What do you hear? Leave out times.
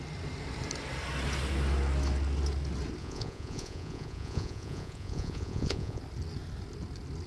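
Wind rumble on a bicycle-mounted camera microphone during a slow uphill ride. A car goes by.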